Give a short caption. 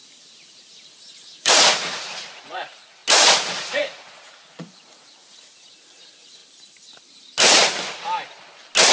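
AR-15 rifle firing four shots in two pairs.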